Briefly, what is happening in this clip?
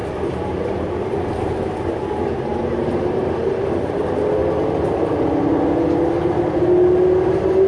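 Natural-gas New Flyer C40LF transit bus accelerating, heard from inside. Its rear axle whines.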